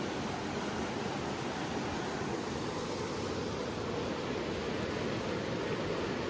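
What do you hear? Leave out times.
Mountain river rapids rushing over boulders: a steady, unbroken wash of water noise.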